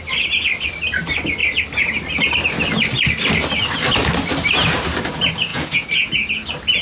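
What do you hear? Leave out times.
A brood of young meat chicks peeping continuously: many short, high, overlapping cheeps, with scattered rustling as they move and feed in the wood shavings.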